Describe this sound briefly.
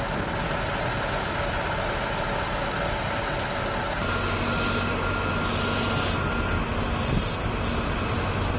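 Heavy truck engine idling steadily, a constant low hum.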